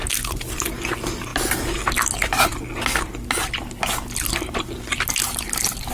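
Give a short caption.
Chewing of a deep-fried, tempura-battered sushi roll: crisp crunching of the fried coating mixed with softer chewing, many small crunches throughout.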